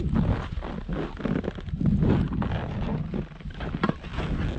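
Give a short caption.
Skis running through deep powder snow, a rushing swish that surges with each turn, mixed with wind buffeting the camera microphone.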